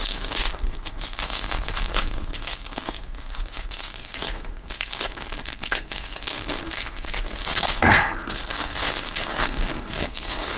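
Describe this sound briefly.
Plastic wrapping bag crinkling and tearing as it is pulled open and off a small speaker, in irregular crackles.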